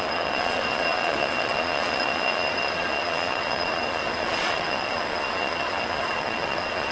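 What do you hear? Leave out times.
Canadian Pacific freight train rolling slowly past, its locomotives and covered hoppers on the rails. Its wheels squeal in several steady high-pitched tones over a constant rolling noise. A handful of brief sharp noises break in, three of them louder than the rest.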